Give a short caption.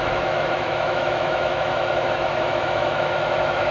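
Steady hum of an electric motor-driven honey pump running.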